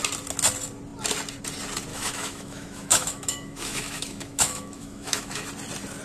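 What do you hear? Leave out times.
Crispy fried potato fries rattling and crackling as a hand stirs and picks through them in a glass bowl.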